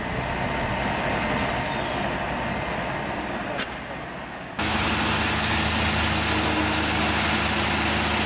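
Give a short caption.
Heavy diesel machinery running: a wheeled log-handling excavator working beside a tractor.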